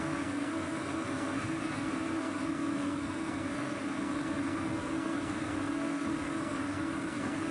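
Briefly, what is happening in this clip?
Ring spinning frames running: a loud, steady machine drone with a strong low hum and an even hiss over it, unchanging throughout.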